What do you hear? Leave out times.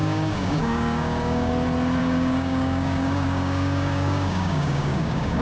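A pre-1965 race car's engine at full throttle on track. The pitch climbs through each gear and drops sharply at each upshift.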